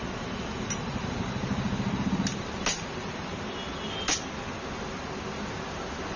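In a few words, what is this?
metal tapping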